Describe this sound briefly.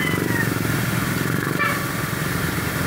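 Motorcycle engine running while riding in traffic, faint.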